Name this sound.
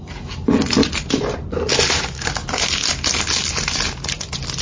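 plastic packaging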